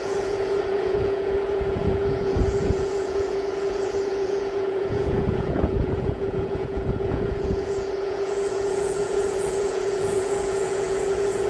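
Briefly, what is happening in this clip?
Typhoon wind blowing hard and steadily, with gusts buffeting the microphone several times. A steady droning tone runs underneath.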